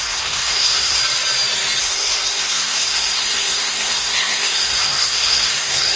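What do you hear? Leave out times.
Corded circular saw running and cutting through a wooden van floor, with the blade set shallow so it cuts only the wood and not the metal beneath. It makes a steady loud saw whine whose pitch falls a couple of times.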